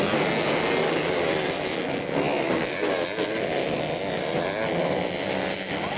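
Several small race motorcycle engines, modified underbone bikes, revving and changing pitch together as they race around a dirt motocross track, rising and falling as riders accelerate and shift.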